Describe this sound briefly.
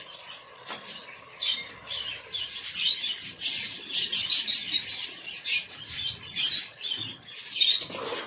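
Meat and lotus root slices sizzling and crackling in hot masala in a metal pot.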